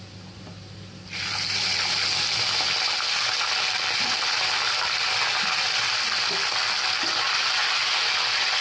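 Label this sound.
sizzling pan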